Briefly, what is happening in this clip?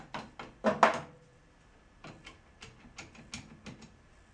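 Impact wrench run in short bursts on the bolts of a Toyota Tundra rear differential carrier, several quick pulses at a time.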